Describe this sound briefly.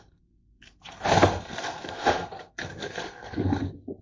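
Kitchen items being handled at a stainless steel sink: irregular knocks, scrapes and rattles.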